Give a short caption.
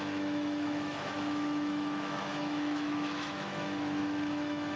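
FBST-220 milling-and-cant sawmill line running, its electric-motor-driven cutter heads milling thin logs into squared cants. A loud, steady machine hum with one strong constant tone under the hiss of cutting.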